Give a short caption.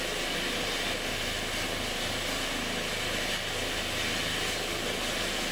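Eurocopter EC135 T2i rescue helicopter running on the ground, its twin turboshaft engines, main rotor and Fenestron tail rotor making a steady loud noise.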